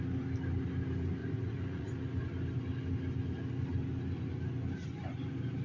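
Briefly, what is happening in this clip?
Steady low rumble with a constant hum: a gas stove running under a pan of simmering sauce.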